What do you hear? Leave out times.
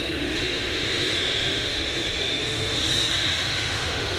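Learjet 35A's twin Garrett TFE731 turbofans running at taxi power, a steady high whine over a jet rumble.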